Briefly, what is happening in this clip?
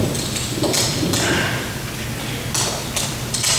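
Scattered faint metallic clicks and soft knocks over a low steady hum: a pair of steel handcuffs being handled and snapped shut on the wrists, with an actor's footsteps and sitting on the stage sofa.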